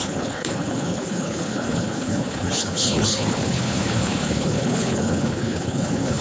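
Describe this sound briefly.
Granulated sugar poured in a stream into a large aluminium pot of water heating on a stove, over a steady hiss, with a few short light ticks.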